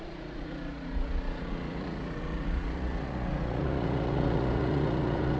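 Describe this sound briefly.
Briggs & Stratton P3000 inverter generator running steadily in its quiet mode under load from the camper's air conditioner, TV and radio, at about a 60% draw.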